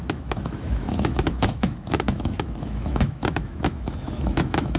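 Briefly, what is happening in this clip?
Aerial fireworks display: a rapid, continuous string of booms and bangs.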